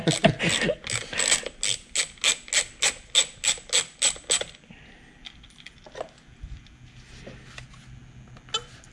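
Small hand socket ratchet clicking in an even run, about four to five clicks a second, as a nut is worked loose on a steering-wheel airbag housing. The clicking stops about four and a half seconds in, and faint handling sounds follow.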